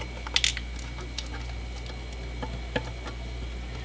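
Small scattered clicks and crackles of fingers pressing and tucking vinyl wrap around the edges of a license plate: a sharp double click about half a second in and another near three seconds. A low steady hum runs underneath.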